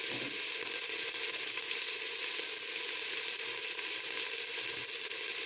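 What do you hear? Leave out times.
Garlic, ginger and chopped onion sizzling in hot oil in a stainless steel pot.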